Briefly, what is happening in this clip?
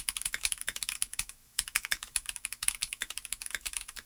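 Typing on a stock Keychron C3 Pro mechanical keyboard: unlubricated tactile Keychron Brown switches on a steel plate, under double-shot ABS OEM-profile keycaps.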